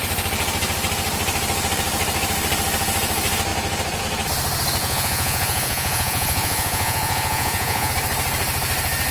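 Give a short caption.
A large belt-driven sawmill band saw running steadily, its drive making a constant low engine-like hum, with the high hiss of the blade cutting through wood.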